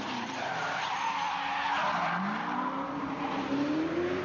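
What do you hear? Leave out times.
Chevy LS1 V8 swapped into a BMW E36 drift car, tuned to about 600 hp, revving over and over.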